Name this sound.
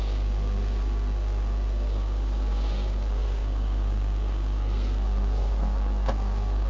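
hum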